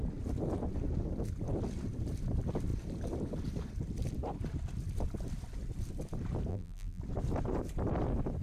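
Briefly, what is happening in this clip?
Wind blowing on the microphone.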